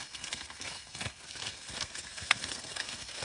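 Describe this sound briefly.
A herd of horses moving about on a dirt corral floor.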